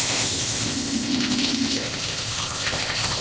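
Kitchen faucet running steadily, its stream splashing over a cucumber being rubbed clean in the sink. There is one sharp click near the end.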